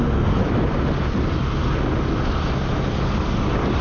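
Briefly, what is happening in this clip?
Motorcycle engine running steadily at riding speed, with wind rushing over the bike-mounted camera's microphone.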